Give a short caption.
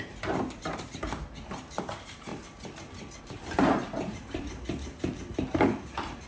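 Dogs moving about on a bare wooden floor: scuffling claws and a series of sharp knocks.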